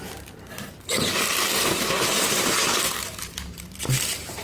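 Polystyrene packing peanuts rustling and crunching as hands rummage through them in a shipping box. The rustling is loudest from about a second in until past the middle, then dies down to light rustles.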